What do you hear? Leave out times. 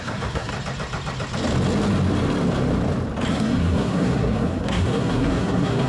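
Aircraft diesel engine started up.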